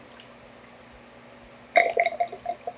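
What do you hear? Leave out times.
Graco Pump Armor storage fluid glugging out of its plastic bottle into an airless sprayer's suction tube.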